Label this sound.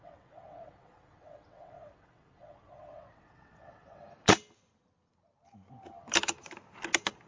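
air rifle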